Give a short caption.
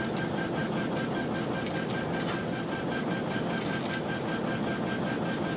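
A heavy diesel engine idling steadily, with a few sharp metallic clinks from steel tie-down chains being handled against the trailer.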